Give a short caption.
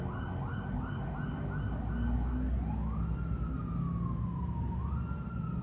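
Road traffic running steadily.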